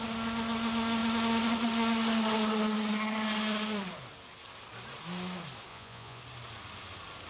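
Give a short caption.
Electric RC speed boat's motor whining at high throttle, growing louder as the boat comes closer.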